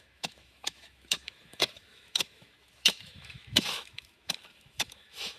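Metal hand trowel striking and scraping dry, stony soil, loosening the bottom of a planting hole. The strikes come about two a second, with one longer, louder scrape a little before the middle.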